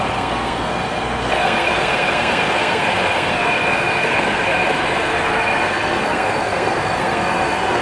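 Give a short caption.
Steady turbine whine and rush from a Sukhoi Superjet 100 jet airliner standing at the stand, with a high steady tone over it.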